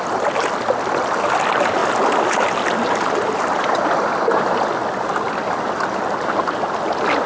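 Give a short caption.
Small waves lapping and gurgling at the water's edge in a steady wash, with scattered sharp clicks.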